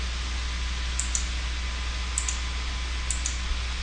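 Computer mouse clicking: three quick pairs of faint clicks, about a second apart, over a low steady hum.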